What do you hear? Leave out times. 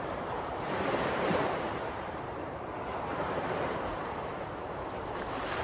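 Sea surf washing in on a beach, with wind rushing on the microphone.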